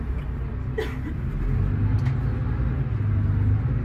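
Mercedes-Benz OM936LA inline-six diesel of an O500U city bus pulling under load, heard from inside the passenger cabin, its note growing stronger about one and a half seconds in. A brief squeak about a second in.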